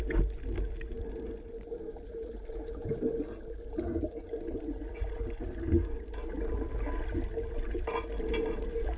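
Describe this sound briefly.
Muffled water sloshing and surging against a camera in the sea while snorkeling, with a steady low rumble.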